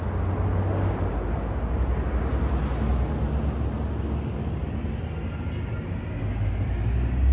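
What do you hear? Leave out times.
Road traffic noise from city streets, cars passing, under a heavy low rumble that swells and fades several times.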